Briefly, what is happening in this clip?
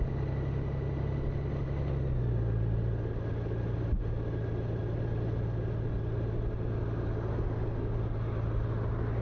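Touring motorcycle's engine running at a steady road speed, with wind and road noise, heard from the rider's seat.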